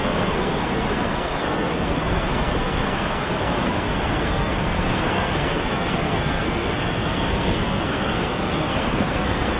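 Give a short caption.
River Okement in full spate.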